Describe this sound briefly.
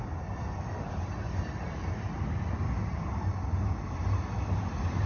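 Union Pacific freight cars rolling past close by: a steady rumble of steel wheels on the rails.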